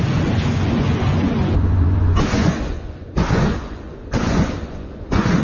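BM-21 Grad multiple rocket launcher firing a salvo. A continuous roar of rockets leaving the tubes for about two seconds, then separate launch blasts about once a second, each a sudden rush that fades quickly.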